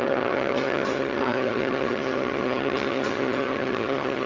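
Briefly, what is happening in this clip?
Lionel O-gauge model freight train rolling past on its track: a steady hum of several fixed tones over a rolling rumble, with scattered light clicks from the wheels.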